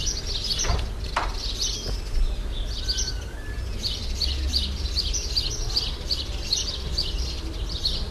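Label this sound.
bird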